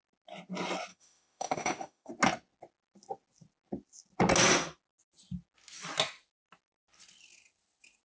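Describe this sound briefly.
Metal parts of a Thompson submachine gun receiver being handled during disassembly: light clicks and short scrapes.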